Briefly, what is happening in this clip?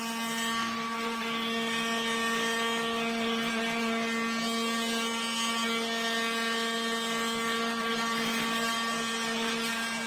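Homemade CNC carving machine at work on wax: its small spindle motor and centrifugal blower fan give a steady, pitched machine whine.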